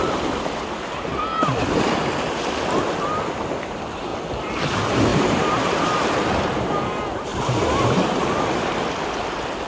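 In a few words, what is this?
ocean waves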